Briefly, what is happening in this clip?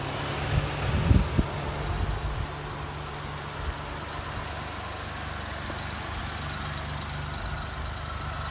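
Suzuki Carry DD51B kei truck's small three-cylinder engine idling steadily.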